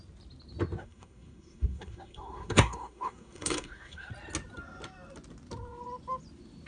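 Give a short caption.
Chickens clucking in short, wavering calls throughout, with several sharp knocks in between.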